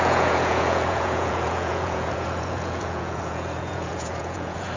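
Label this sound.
vehicle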